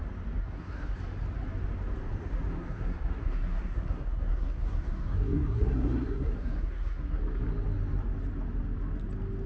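Town street ambience: a steady low rumble of road traffic, loudest around the middle.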